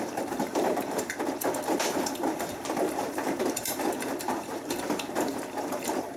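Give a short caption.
Beko WMB81445L front-loading washing machine in its main wash, the drum turning and tumbling a load of wet laundry: a steady patter of clothes lifting and dropping through the water.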